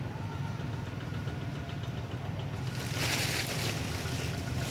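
Steady low rumble, with a burst of rustling noise lasting about a second, starting about three seconds in.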